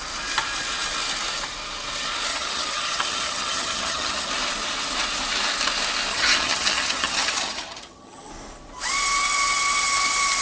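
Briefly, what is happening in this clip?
Electric Control+ motors of a LEGO Technic Liebherr R9800 model excavator whining as they drive the boom and bucket into a pile of loose pins.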